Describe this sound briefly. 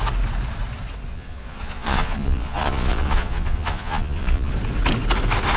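A mountain bike descending a rough dirt-and-gravel track: wind rumbling on the microphone and tyres crunching over stones, with rattles and knocks from the bike over bumps.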